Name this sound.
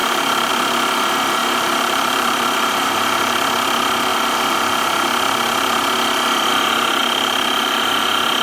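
air pump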